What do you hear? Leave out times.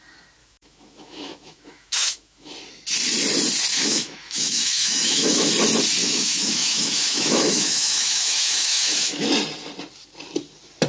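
Rubbing and scraping on the painted steel shell of a helmet.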